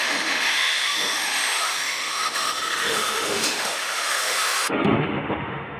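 Radio-controlled 1/12-scale banger cars running on a carpet track: a dense, high-pitched whir of their small motors and gears, with scattered sharp knocks of the cars hitting each other and the barrier boards. About five seconds in there is a loud thump and the sound turns duller.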